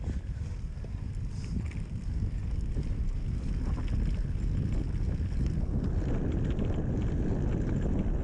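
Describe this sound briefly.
Wind rushing over the microphone as a mountain bike rides fast across grass, with tyre rumble and the bike rattling over the bumpy ground.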